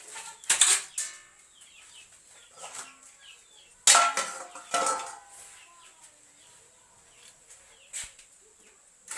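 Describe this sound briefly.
Chickens.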